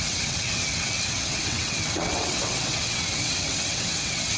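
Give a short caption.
A large building fire burning with a steady rushing noise.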